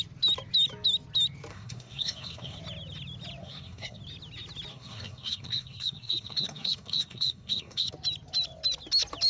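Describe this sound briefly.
A brood of ducklings peeping.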